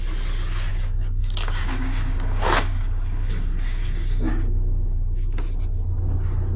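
Paper pages of a large spiral-bound album being turned by hand: a rustling sweep, then a sharp slap of paper about two and a half seconds in, and a smaller brush of paper a little later. A steady low hum runs underneath.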